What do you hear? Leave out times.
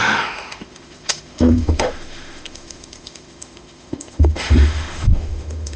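Drinking from a plastic water bottle.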